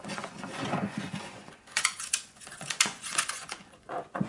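A guitar string with a pickup cable tied to it, drawn out through the endpin hole of an acoustic guitar: irregular scraping and rubbing against the wooden body, with a few sharp clicks about two and three seconds in.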